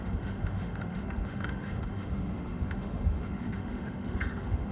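Plastic spoon stirring paint in a plastic palette well: faint, irregular scraping and light tapping clicks over a steady low hum.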